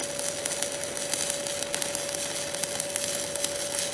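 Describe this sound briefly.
Stick (shielded metal arc) welding with a 7016 low-hydrogen electrode at about 115 amps.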